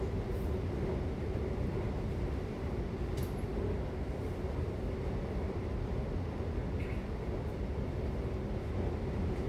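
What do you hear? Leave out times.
Cabin running noise of a Taiwan Railway EMU700 electric multiple unit, heard inside its motor car: a steady rumble of wheels on rail with a faint steady hum from the Toshiba IGBT-VVVF traction equipment, and a few sharp clicks.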